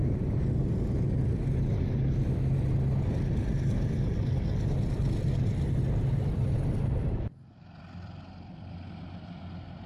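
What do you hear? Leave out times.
KiwiRail DX-class diesel-electric locomotive engines running, heard first close alongside as a loud, steady drone.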